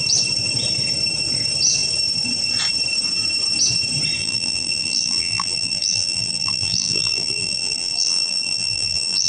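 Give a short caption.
Forest insects: a steady high-pitched drone.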